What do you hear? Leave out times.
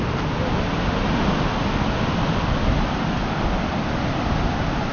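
Steady, even rushing outdoor noise with a few faint knocks.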